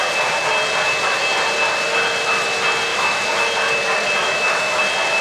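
O-gauge model trains running on three-rail track: a steady whirring of electric motors and wheels rolling over the rails, with a steady high-pitched whine.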